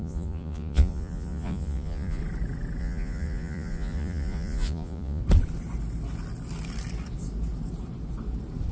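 Copper-sleeved titanium bead spinner on a paracord lanyard flicked into a spin: two sharp metallic clicks, a light one about half a second in and a louder one past the middle, with a faint high tone between them.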